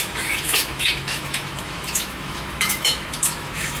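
Clinks and taps of dishes and eating utensils during a meal: a handful of separate sharp knocks spread across the few seconds, over a low steady hum.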